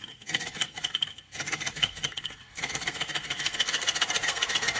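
Small desktop Stirling (hot-air, external combustion) engine with a glass cylinder, running on its alcohol burner: the crank and flywheel give a rapid, even ticking. It breaks off briefly a few times in the first three seconds and grows louder toward the end.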